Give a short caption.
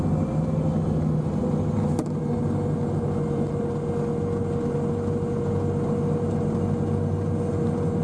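Tractor engine running steadily while driving, heard from inside the cab.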